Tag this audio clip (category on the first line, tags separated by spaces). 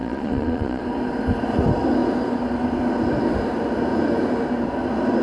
Sound effects > Vehicles
embedded-track moderate-speed passing-by Tampere tram